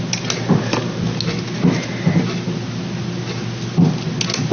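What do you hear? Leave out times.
Scissors cutting cardstock.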